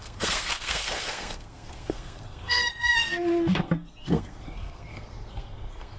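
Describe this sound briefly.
A foil-covered metal baking tray scraping and rustling as it is pushed into a brick oven, in several noisy bursts.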